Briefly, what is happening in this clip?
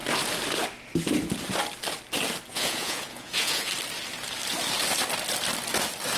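Plastic wrapping and foam packing crinkling and rustling under the hands as items are unpacked from a cardboard box, with scattered short knocks from handling.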